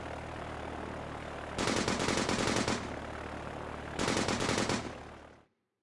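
Biplane engine running steadily, with two bursts of machine-gun fire of about a second each, the first some a second in and the second about two seconds later; the engine then fades out near the end.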